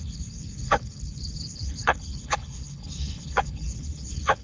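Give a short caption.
Greater coucal chick giving short, sharp squeaky calls, about eight of them at uneven intervals, over a steady low rumble.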